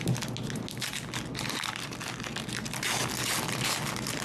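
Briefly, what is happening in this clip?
Foil trading-card pack wrapper crinkling and tearing as it is peeled open by hand, a dense run of irregular crackles.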